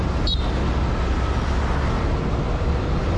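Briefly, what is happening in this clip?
Yamaha Aerox scooter engine running on the move, recorded from a camera mounted on the scooter.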